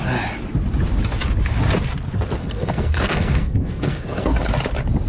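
Irregular knocks and thumps on a boat deck, with wind rumbling on the microphone, as a freshly landed giant trevally is handled for a quick release.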